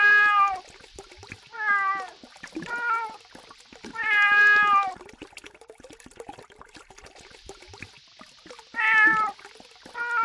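Domestic cat meowing six times, some calls long and drawn out and others short, with a faint trickle of tap water between them.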